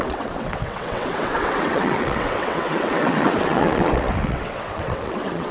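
Strong wind buffeting the microphone over small waves washing against the shoreline rocks: a steady rushing noise that swells a little in the middle and eases near the end.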